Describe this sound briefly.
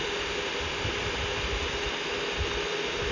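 Electric stand mixer running steadily, its twin beaters whipping egg whites in a stainless steel bowl as egg yolks are beaten in. An even whir with a faint constant hum.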